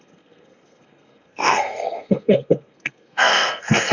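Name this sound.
human voice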